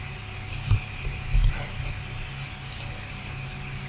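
A handful of faint clicks from a computer mouse and keyboard as code is copied and pasted between windows: several in the first two seconds and one more near the end.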